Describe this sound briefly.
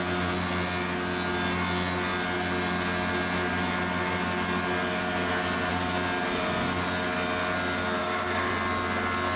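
Stone CNC machining center's spindle and grinding wheel running steadily as they grind the edge of a stone countertop slab under water coolant; a steady hum with a high whine.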